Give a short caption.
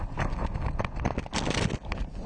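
Rushing wake water and wind buffeting a camera mounted at water level on a towed tube.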